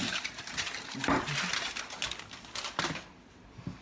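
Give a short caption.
Kitchen handling noises: dishes and utensils rustling and clattering.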